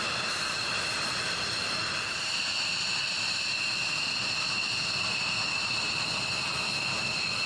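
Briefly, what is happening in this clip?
F-16 fighter jet engines running at low power, a steady high whine over a loud jet rush, as from jets taxiing.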